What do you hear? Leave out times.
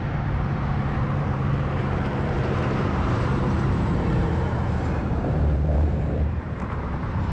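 Highway traffic, with heavy vehicles running past.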